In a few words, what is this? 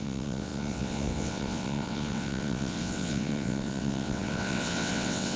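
turboprop aircraft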